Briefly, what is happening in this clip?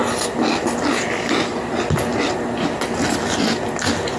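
Chewing a mouthful of crunchy Cap'n Crunch cereal in milk: a string of faint crunches and soft clicks.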